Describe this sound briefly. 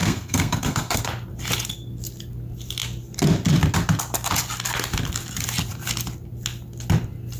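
Sealed Magic: The Gathering booster packs being shuffled by hand, their foil wrappers crinkling and crackling against each other.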